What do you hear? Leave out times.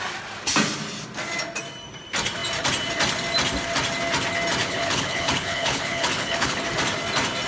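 Disposable polyethylene glove making machine running: a dense, fast mechanical clatter from its press and conveyor.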